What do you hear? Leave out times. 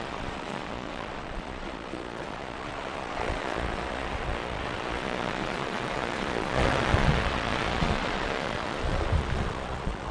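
Sea surf washing and breaking against the rocks below, with wind buffeting the microphone.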